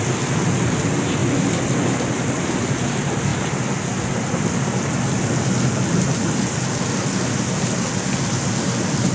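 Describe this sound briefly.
Heavy thunderstorm downpour: rain pouring steadily onto pavement, with thunder rumbling low underneath.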